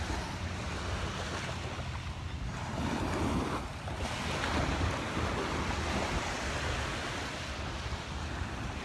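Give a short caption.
Small Gulf of Mexico waves breaking and washing up on a sandy beach, a steady wash of surf that gently swells and eases. Wind rumbles on the microphone underneath.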